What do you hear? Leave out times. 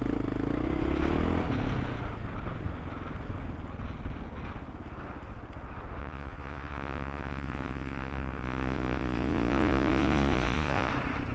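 Off-road motorcycle engine heard from onboard at race pace, revving up and down repeatedly with the throttle and gear changes, with several long swells in loudness.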